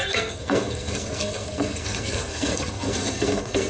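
Chopped nuts and raisins frying in ghee in a nonstick pan, sizzling as a spatula stirs and scrapes them, with a few sharp clacks against the pan in the first couple of seconds.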